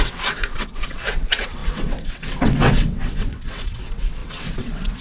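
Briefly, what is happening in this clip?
Hands rubbing and pressing foam insulation tape around a copper refrigerant line and TXV sensing bulb: irregular scuffs and rustles.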